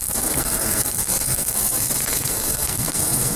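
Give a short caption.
Campfire crackling, with food sizzling in a pan set over the embers: a steady hiss broken by frequent sharp pops.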